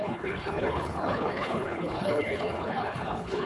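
Several people's voices chattering and overlapping, with no one clear speaker, cut off briefly just before the end.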